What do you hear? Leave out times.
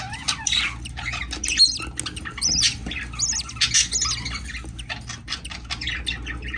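Budgerigars chirping.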